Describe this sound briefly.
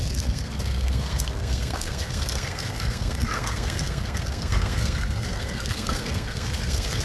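Water trickling and splashing along the hull of a small inflatable electric-powered boat under way, over a steady low rumble.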